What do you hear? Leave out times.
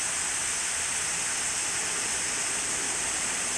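Water pouring over a series of low stepped weirs in a small river, a steady rushing.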